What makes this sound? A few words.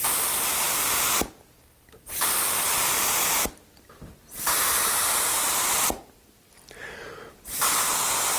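mouth atomizer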